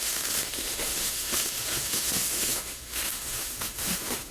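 Plastic bubble wrap crinkling and rustling as it is pulled off a lightsaber hilt, with many sharp crackles, thinning out near the end.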